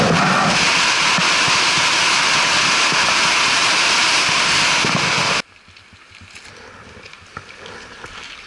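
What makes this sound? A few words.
river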